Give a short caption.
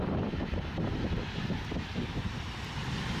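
McDonnell Douglas MD-11 freighter landing, its three jet engines giving a steady rumble as it flares and touches down.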